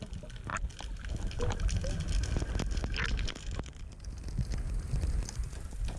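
Underwater sound picked up through a diver's camera housing: a steady low rumble of moving water with scattered sharp clicks and knocks.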